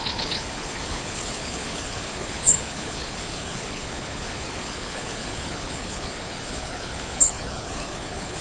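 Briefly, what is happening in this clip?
Nature ambience of birdsong.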